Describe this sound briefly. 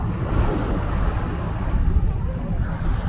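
Small waves lapping and washing up on a sandy beach, with wind buffeting the microphone.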